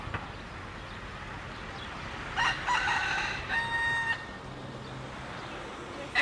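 A rooster crowing: one full cock-a-doodle-doo about two and a half seconds in, ending on a long held note, and a second crow starting near the end.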